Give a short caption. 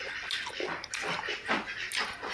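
Close-miked chewing while eating by hand: soft, irregular wet mouth clicks and smacks, fairly quiet.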